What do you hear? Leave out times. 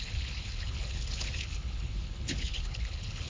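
Water pouring and splashing over cut fish pieces in a metal bowl as they are washed, with a few short breaks, over a low hum.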